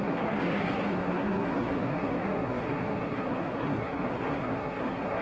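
Steady street traffic noise, with the underfloor diesel engine of a 1961 Leyland Tiger Cub bus running as it drives slowly along the road.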